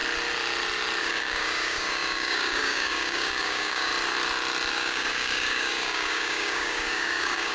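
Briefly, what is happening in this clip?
Red electric pet clippers buzzing steadily while trimming the hair on a small dog's head and ears.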